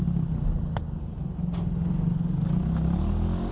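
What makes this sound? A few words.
car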